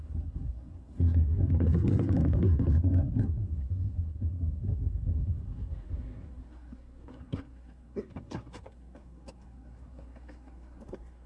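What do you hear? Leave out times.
A thunk.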